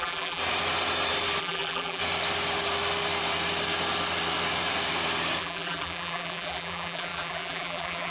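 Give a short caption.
Massey Ferguson 385 tractor's four-cylinder diesel engine running steadily under heavy load while pulling a loaded sugarcane trolley, its exhaust smoking black.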